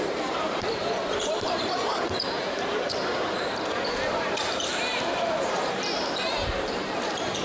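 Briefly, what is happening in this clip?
Arena ambience at a basketball game: a basketball being dribbled on the hardwood court, with scattered sharp bounces, and sneakers squeaking, over steady crowd chatter.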